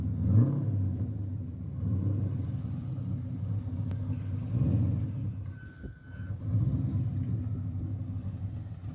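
Holden VY Commodore SS ute's LS V8 through a centre-exit exhaust, running at low revs and swelling louder a few times as the manual ute drives off slowly.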